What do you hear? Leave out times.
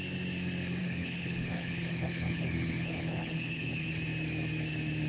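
Honda VFR1200's V4 engine heard from an onboard camera at track speed, its revs rising and falling through the corners, over steady wind rush.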